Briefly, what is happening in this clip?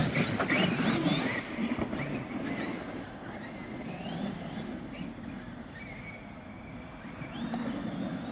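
Traxxas X-Maxx 8S RC monster trucks driving hard: their brushless electric motors and drivetrains whine up and down in pitch as they accelerate and let off, with tyres churning through slushy snow.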